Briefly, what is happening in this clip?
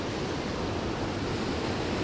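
Large waterfall: a loud, steady rush of falling water.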